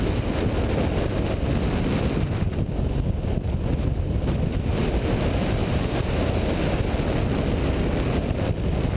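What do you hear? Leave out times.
Steady, loud rush of wind buffeting the microphone of a camera mounted on a hang glider in flight, a low rumbling airflow noise with no engine.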